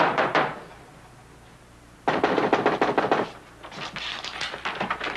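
Knocking on an apartment door: a quick run of about six knocks, then a longer burst of rapid pounding about two seconds in. Fainter clicking and rattling follows near the end as the door's chain and lock are worked.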